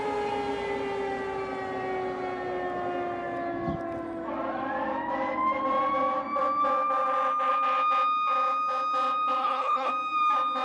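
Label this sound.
fire truck siren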